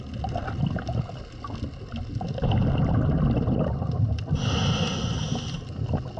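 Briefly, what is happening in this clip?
Scuba diver breathing through a regulator underwater, heard through the camera housing. Long low bubbling exhalations alternate with short hissing inhalations, about three breaths.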